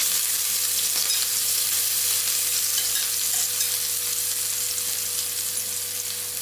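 Sliced onions sizzling in hot oil in a stainless steel pot, stirred now and then with a metal spoon. The sizzle slowly gets quieter toward the end.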